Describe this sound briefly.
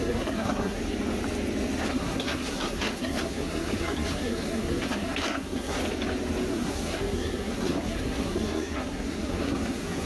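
JCB backhoe loader's diesel engine running steadily under load while the backhoe bucket digs into rocky soil and brush, with scattered sharp knocks and scrapes of the bucket striking stones and earth.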